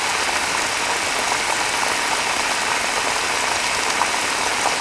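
Pot of water just reaching the boil over a BatchStovez BS 2.0 FE aluminum-bottle alcohol stove burning methanol from its jets: a steady bubbling hiss.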